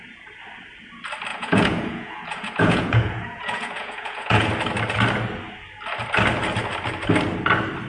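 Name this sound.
sewing machine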